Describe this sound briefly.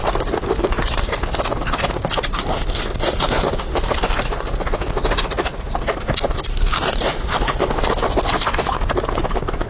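A person eating close to the microphone.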